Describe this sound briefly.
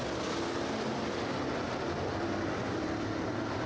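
A field of dirt late model race cars with GM 602 crate V8 engines running at racing speed around a dirt oval, their engine noise loud and steady.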